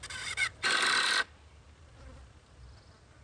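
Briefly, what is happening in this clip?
Cordless drill driving screws into the treated-lumber frame of a solar panel rack.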